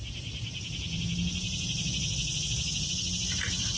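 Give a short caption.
A cicada's high, steady buzz, slowly swelling louder.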